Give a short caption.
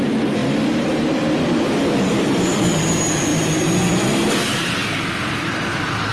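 Light limited super stock pulling tractor's turbocharged diesel running flat out under load, with a high turbo whistle.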